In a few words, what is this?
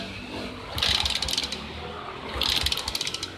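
starter motor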